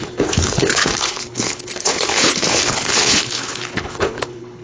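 Plastic shrink wrap being slit and torn off a sealed box of trading cards, crinkling and tearing for most of the time, then quieter for the last second.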